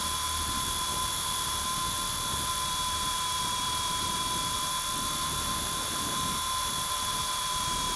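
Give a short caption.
WLToys V912 RC helicopter's electric motor and rotors running in hover, heard close up from a camera on the helicopter itself: a steady high whine whose pitch dips slightly now and then, with a low rumble that comes and goes.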